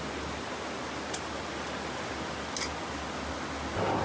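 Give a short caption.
Steady rush of a stream flowing over rocks, with a few sharp clicks.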